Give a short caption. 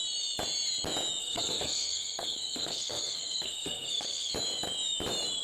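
Marijn Vuurwerk 'Wil Wil Wel' firework cake firing.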